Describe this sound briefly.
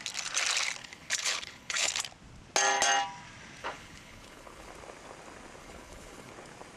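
Mussels sizzling and hissing in a hot steel cauldron over a wood fire, in bursts, with the shells clinking against each other and the pan.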